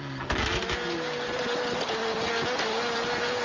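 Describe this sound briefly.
Drift car's engine revving hard, rising and falling in pitch.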